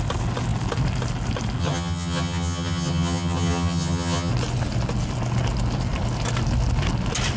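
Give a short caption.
Chicken curry simmering in a miniature steel pot over a small open flame.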